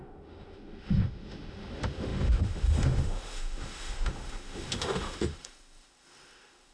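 The echo of a flintlock muzzleloader shot dying away in a small wooden hunting blind. Then comes a stretch of low thumps, knocks and rustling as the shooter moves about close by. It goes quiet about five and a half seconds in.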